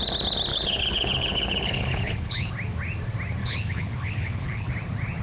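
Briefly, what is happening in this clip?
Tropical wildlife sounds.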